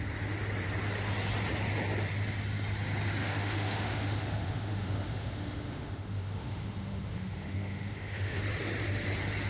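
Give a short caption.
Small waves washing onto a sandy shore.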